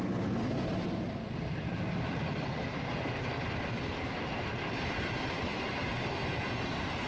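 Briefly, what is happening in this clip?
Long-distance passenger train hauled by a Chinese-built diesel locomotive, approaching and running through the station.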